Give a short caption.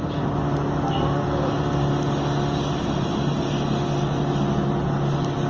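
A steady electrical hum holding a few even tones, with a few faint clicks.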